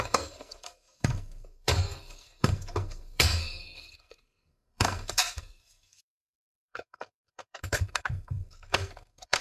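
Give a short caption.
Plastic and sheet-metal parts of an Xbox One S being handled and fitted back together: irregular clicks, knocks and clatter.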